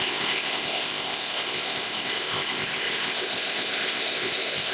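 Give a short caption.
Wood lathe running steadily while a hand-held chisel cuts the spinning wooden spindle.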